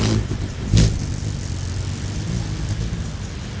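Hummingbird wings whirring close past the microphone in two quick fly-bys, the second a little after half a second in, louder and sharper, followed by a low steady wing hum.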